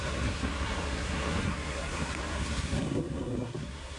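Gusty wind buffeting the microphone, the noise mostly low in pitch, over a faint steady hum that fades out about three seconds in.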